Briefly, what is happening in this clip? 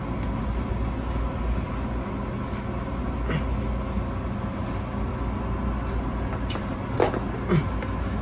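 Plastic shrink wrap being slit with a knife and peeled off a sealed vinyl LP jacket: faint crackles.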